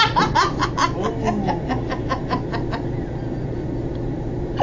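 A woman laughing hard in quick, breathy bursts that slow down and fade out over about three seconds.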